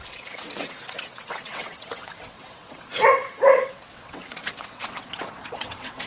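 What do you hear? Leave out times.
Puppies barking.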